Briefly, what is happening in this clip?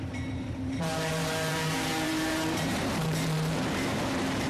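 Locomotive air horn sounding several blasts, a chord of steady notes, over the rumble and rail noise of a passing train.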